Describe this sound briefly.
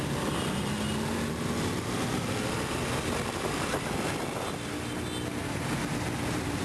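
Engines of a convoy of motorcycles running on the road, heard from among the riders.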